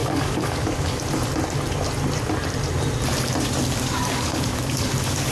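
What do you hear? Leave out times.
Spiced oil and masala sizzling in a pan as a thick ground paste is tipped in and stirred with a spatula.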